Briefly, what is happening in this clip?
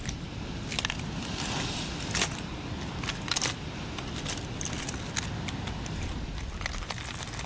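Strong wind buffeting the microphone in a heavy, steady low rumble, with scattered sharp clicks and crackles throughout.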